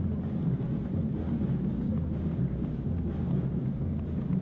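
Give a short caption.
Low, steady rumble of wind buffeting and jostling on a GoPro Hero 5 action camera carried by a running person.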